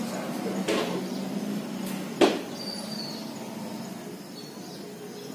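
Two sharp taps of a plastic protractor against a chalkboard, about a second and a half apart, the second louder, over a low steady hum.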